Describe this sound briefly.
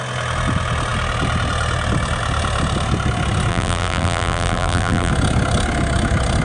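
Mahindra 575 DI tractor's four-cylinder diesel engine running steadily under load while it drags a wooden plank leveller (patela) over tilled soil.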